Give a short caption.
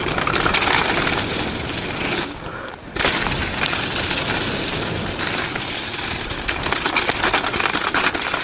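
Felt Redemption mountain bike ridden down a snowy trail, heard from a helmet camera: a steady rush of tyre and wind noise that swells and dips.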